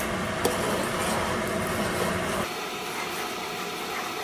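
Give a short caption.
Saucepan of water boiling on the stove under a steady background hum.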